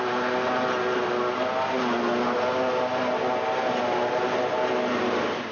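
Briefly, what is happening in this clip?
John Deere 7480 self-propelled forage harvester chopping grass, with the tractor pulling the silage wagon alongside.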